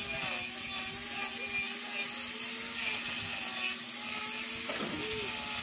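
Handheld electric hoof grinder (angle grinder with a trimming disc) running against a cow's hoof: a steady motor whine that wavers a little in pitch as the disc bears on the horn, over a high grinding hiss.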